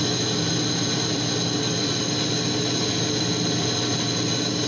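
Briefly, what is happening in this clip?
Propane-oxygen glassworking torch burning with a steady, even hiss while glass is heated in its flame.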